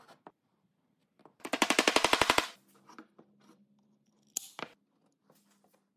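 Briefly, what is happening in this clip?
Workshop sounds of wood being worked.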